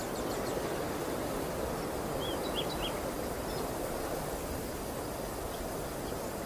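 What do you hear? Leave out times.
Steady outdoor rushing noise, like wind over an open field.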